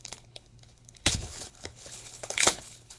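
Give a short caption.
Wrapping being torn and crumpled off a sealed Panini trading-card hobby box, with the cardboard box handled and opened: irregular crinkles, rips and clicks.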